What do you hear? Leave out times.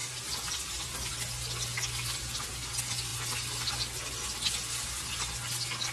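Chopped onions sizzling in oil in a stainless steel wok: a fine, steady crackle of many small pops, over a steady low hum.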